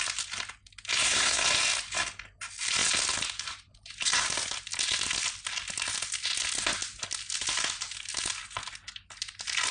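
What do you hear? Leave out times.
Hands breaking and squeezing dried, painted clay shaped like twisted bread.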